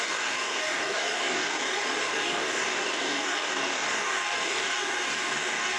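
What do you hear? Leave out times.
Mini lathe running steadily with its chuck spinning, a continuous motor whine over a hiss, while a tool in the toolpost cuts a slot inside a drilled-out .22 LR shell holder.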